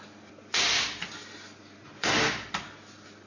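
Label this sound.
dough slap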